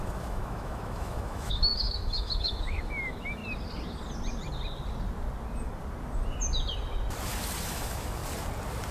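Footsteps swishing through long grass, then for several seconds small birds chirping in short notes and little glides. The swishing steps return near the end, over a faint low rumble throughout.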